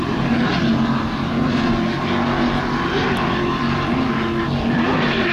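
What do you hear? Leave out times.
Offshore racing powerboat's engines running at speed as it passes, a steady drone under a rushing hiss of water and wind.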